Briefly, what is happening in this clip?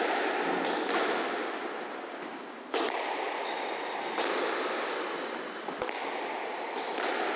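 Squash ball struck by rackets and smacking off the court walls during a rally.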